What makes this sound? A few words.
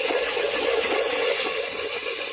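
cooking pot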